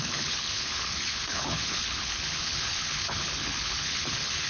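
Julienned sweet potato, carrots, chayote and green beans sizzling in a wok as a spatula stirs them, with a few light knocks of the spatula against the pan.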